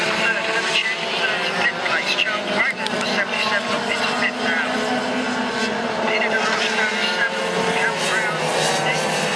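A field of racing kart engines heard from trackside, several droning at once and rising and falling in pitch as the karts accelerate and brake through the corners.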